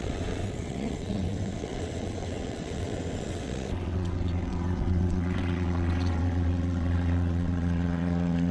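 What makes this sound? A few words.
engine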